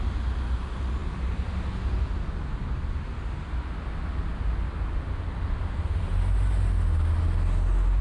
Strassenverkehr am Ampelübergang am frühen Nachmittag
soundmap nrw: topographic field recordings & social ambiences